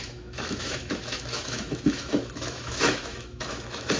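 Plastic UPS Express Pak mailer crinkling and crackling as it is torn open by hand, with irregular sharp snaps, the loudest just after the start and about three seconds in.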